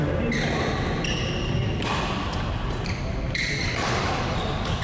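Badminton players' shoes squeaking several times on the court floor during a rally, mixed with a few sharp racket strikes on the shuttlecock.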